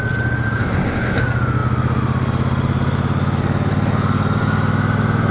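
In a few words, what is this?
siren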